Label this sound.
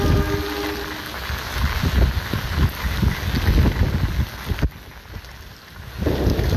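train horn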